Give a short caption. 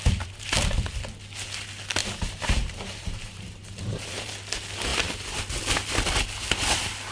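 Plastic bubble-wrap sleeve crinkling and crackling as a thin-film solar panel is worked out of it by hand: dense, irregular crackles with a few louder snaps, under a faint steady low hum.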